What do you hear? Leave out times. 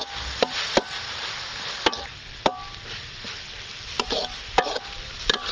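Minced meat sizzling as it is stir-fried in a metal wok, with a steady hiss throughout.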